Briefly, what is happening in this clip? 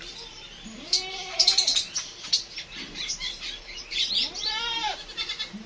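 Kittens meowing now and then.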